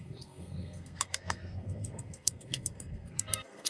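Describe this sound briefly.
Small clicks and taps of a steel bar wrapped in binding wire being handled.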